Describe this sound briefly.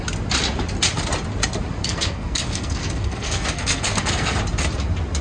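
Busy street ambience: a steady low rumble of road traffic.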